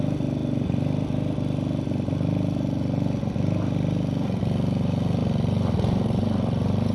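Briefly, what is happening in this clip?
Petrol walk-behind lawn mower engine running steadily at working speed as the mower is pushed through long grass.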